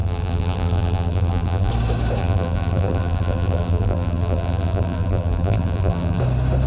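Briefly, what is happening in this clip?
A vehicle engine idling steadily with a low hum.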